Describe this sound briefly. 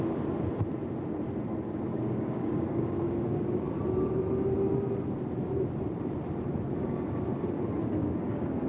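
Forklift running as it is driven.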